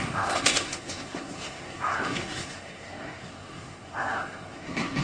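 A crow cawing, three calls about two seconds apart, with a few sharp clicks between them.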